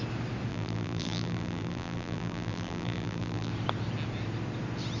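A single light click of a putter striking a golf ball about four seconds in, over a steady low machine hum.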